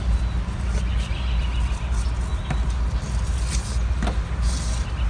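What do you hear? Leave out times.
Paracord rustling and scraping, with scattered light clicks, as it is pulled through loops and wrapped around a monkey-fist ball. A steady low rumble runs underneath.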